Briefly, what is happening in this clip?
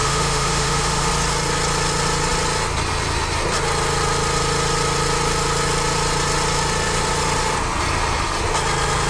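Yamaha FZ-07's 689 cc parallel-twin engine running while the motorcycle is ridden. Its pitch rises and falls gently, with a few brief breaks where it steps to a new pitch, over a steady hiss.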